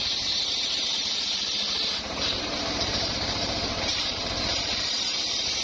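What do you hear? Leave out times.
Homemade circular sawmill running, its spinning blade ripping wooden planks lengthwise into rafters. Loud and continuous.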